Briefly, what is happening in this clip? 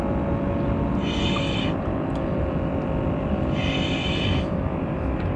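Boat motor running steadily.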